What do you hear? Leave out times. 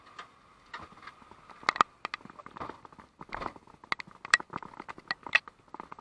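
Raindrops striking close to the microphone.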